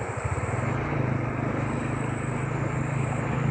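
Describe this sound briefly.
A steady rushing noise.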